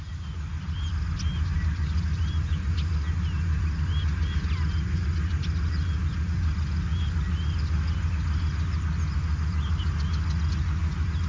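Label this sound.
birds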